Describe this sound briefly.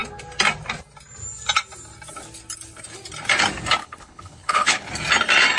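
Stacked ceramic baking dishes clinking and scraping against one another as they are handled and shifted on a shelf.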